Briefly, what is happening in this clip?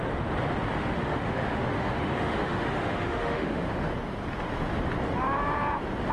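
Steady, loud wind rushing over the camera microphone of a tandem paraglider in flight.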